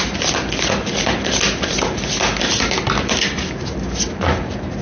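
A deck of oracle cards being shuffled by hand, a quick run of papery card clicks that thins out after about three seconds. A soft thump comes about four and a half seconds in, as a card comes out of the deck.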